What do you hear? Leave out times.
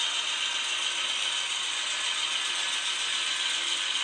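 HO scale model freight train rolling by: a steady rush and rattle of small metal wheels on the rails, with the locomotives' motors running.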